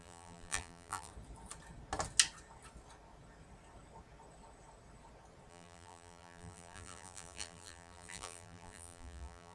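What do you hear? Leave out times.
Scattered light clicks, taps and rustles of a clear acrylic stamp block, clear stamps and their plastic sheet being handled on a cutting mat.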